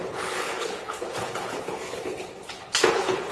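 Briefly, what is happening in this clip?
Cardboard packaging rustling and scraping as a speaker and its cable are lifted out of the box.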